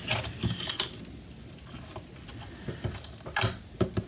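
A large lump of glitter slime being kneaded and folded by hand: faint, scattered squishes and small clicks, the sharpest one just under three and a half seconds in.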